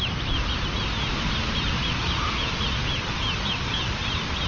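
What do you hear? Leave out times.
Outdoor lakeside ambience: a steady low rumble, typical of wind on the microphone, under a continuous high chorus of many tiny rapid chirps from small creatures.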